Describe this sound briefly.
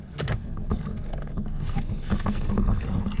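Movement and handling in an inflatable boat on the water: a steady low background.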